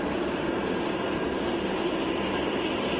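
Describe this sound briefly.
Steady jet turbine noise from a parked C-5M Super Galaxy: an even rushing hiss with a thin high whine on top.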